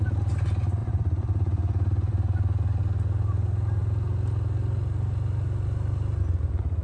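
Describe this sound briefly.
Motorcycle engine running steadily at low speed, heard from on the bike as it rides along a rough dirt track.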